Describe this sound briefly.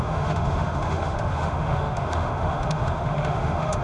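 Steady, loud wind rush and road noise on a GoPro's microphone while riding a road bike at speed.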